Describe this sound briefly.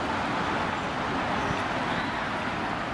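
Street trams on city-centre track.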